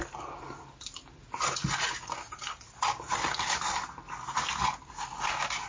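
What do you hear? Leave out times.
A drink cup set down on a table with a single sharp knock.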